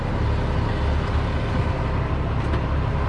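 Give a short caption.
Heavy truck's diesel engine idling steadily as a low, even rumble.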